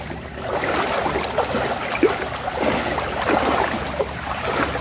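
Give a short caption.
River water flowing and splashing steadily.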